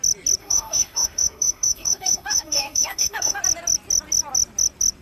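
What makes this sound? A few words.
cricket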